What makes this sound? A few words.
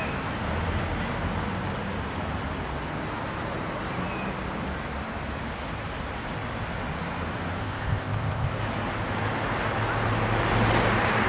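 traffic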